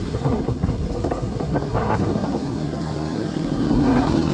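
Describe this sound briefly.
Small motorcycle and scooter engines running while riding along at road speed, with wind buffeting the microphone.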